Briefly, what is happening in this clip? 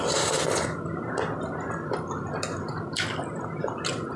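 A person eating soft rice porridge off a spoon close to the microphone: wet mouth sounds, lip smacks and a string of short sharp clicks, with the spoon scooping in the bowl.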